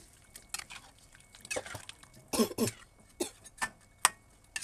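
Spatula stirring chicken feet in sauce in a wok: irregular scrapes and knocks against the pan, about eight in all, the loudest a little past the middle.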